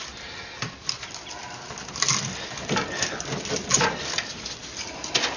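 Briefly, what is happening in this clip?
Channel-lock pliers gripping, twisting and pulling copper winding out of an electric motor's steel stator core, with irregular metallic clinks, scraping and rattling and a few sharper knocks.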